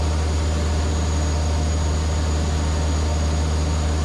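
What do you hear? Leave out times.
Vans RV-7A's piston engine and propeller running steadily in cruise, heard from inside the cockpit as an unchanging drone with a strong deep hum and a faint high whine.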